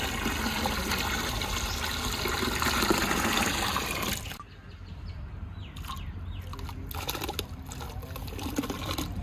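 Water pouring in a steady stream into a large aluminium cooking pot, stopping abruptly about four seconds in. After that come quieter light splashes and swishes as salt is tipped into the water and a ladle stirs it.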